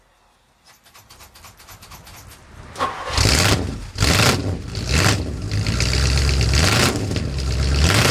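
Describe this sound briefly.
1959 Lincoln Continental's 430 cubic-inch V8 being started.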